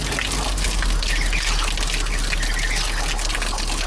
Chef Lieu, Aillon-le-Jeune, France - Robinet
Jour de canicule à Aillon-le-jeune le goudron de la route est fondu. Bruits de robinet du bassin public.